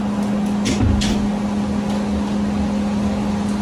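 A steady low hum from a running kitchen appliance. About a second in there are a couple of sharp knocks with a dull thump, as a cup or dish is set down and handled on the counter.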